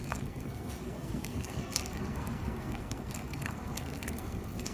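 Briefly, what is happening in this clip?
Milk trickling from a glass jug into a glass bowl while a silicone whisk stirs it into a cocoa and cornflour batter, with faint small clicks of the whisk against the glass.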